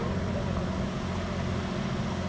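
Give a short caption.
A steady low engine hum that neither rises nor falls, with faint voices around it.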